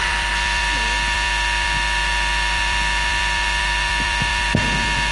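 Steady electrical mains hum with a buzzing stack of steady tones, and a single short click near the end.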